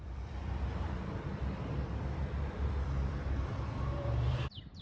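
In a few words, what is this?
traffic; bird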